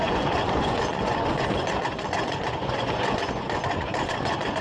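Roller coaster train clattering along a wooden track: a dense, rapid rattle of clicks over a low rumble.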